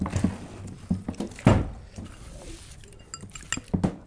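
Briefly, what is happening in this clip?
Spoons and forks clinking and scraping against glass bowls as noodles are eaten. Three heavier thuds.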